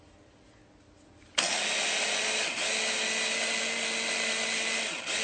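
Electric mini chopper food processor switched on, its motor and blades running steadily at high speed through herbs and seasoning. It starts about a second in, dips briefly twice, and cuts off suddenly near the end.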